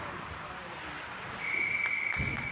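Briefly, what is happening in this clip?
Ice hockey play in an echoing indoor rink.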